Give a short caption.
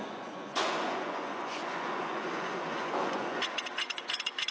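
Steady workshop noise.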